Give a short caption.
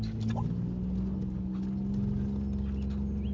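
Utility vehicle engine running steadily, a low even hum heard from inside the cab, with a few light clicks.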